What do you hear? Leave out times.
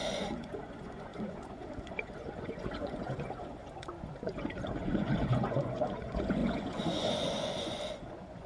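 A scuba diver breathing through a regulator, heard underwater.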